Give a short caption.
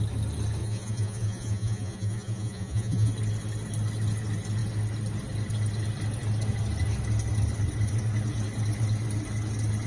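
Water from a vending machine's spout pouring steadily into a five-gallon plastic jug, over a steady low hum from the machine.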